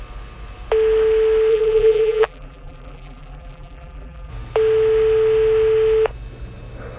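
Telephone ringback tone on the caller's end of a call: two long steady beeps of about a second and a half each, a few seconds apart, the phone ringing unanswered at the other end.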